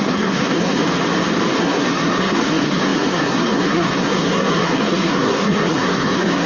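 Steady outdoor background noise, an even hiss with no distinct events, and one brief tap about five and a half seconds in.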